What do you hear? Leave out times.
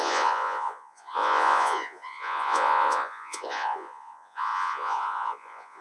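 A troop of ape-men, played by actors in primate costumes, shrieking and hooting in loud, irregular bursts.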